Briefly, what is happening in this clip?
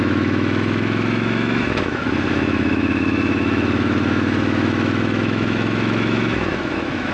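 Triumph Scrambler 1200 XC's 1200 cc parallel-twin engine heard from the rider's seat.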